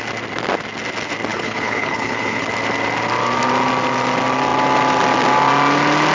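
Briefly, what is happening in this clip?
Formula Ford race car's engine heard from the open cockpit at racing speed, its pitch climbing under acceleration and easing back as the driver lifts.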